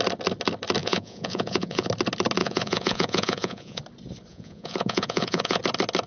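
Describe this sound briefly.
Socket ratchet clicking in long rapid runs as the seatbelt's lower anchor bolt is tightened, with a few brief pauses.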